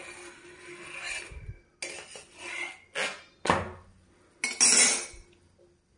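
Cooking pan and metal utensils: a soft hiss, then a handful of short clinks and scrapes of metal against the pan, the last one the loudest.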